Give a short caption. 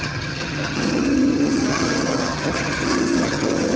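Dirt bike engine running hard on a trail. Its pitch climbs under throttle and drops back several times, as at gear changes or roll-offs, with wind rushing over the microphone.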